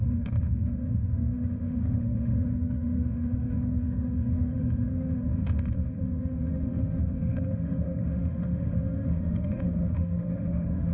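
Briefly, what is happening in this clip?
Bicycle ride heard through a handlebar-mounted camera.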